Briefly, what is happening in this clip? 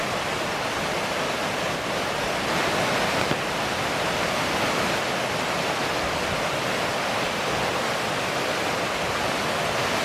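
River in spate after days of heavy rain: fast brown floodwater rushing over rapids and under a bridge, a loud steady roar of water.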